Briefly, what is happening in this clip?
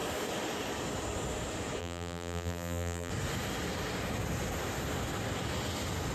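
Wind buffeting the microphone.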